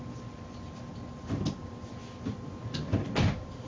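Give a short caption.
A handful of separate sharp knocks and clunks of gear being handled.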